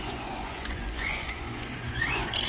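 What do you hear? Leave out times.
RC monster truck's electric motor and drivetrain running on a 2S battery, whining up in a few short rising pitches as the throttle is punched.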